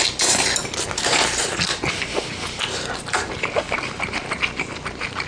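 Close-miked chewing of a big mouthful of beef bulgogi and kimchi: a louder noisy burst as the bite goes in at the start, then a run of wet, sticky mouth clicks and smacks.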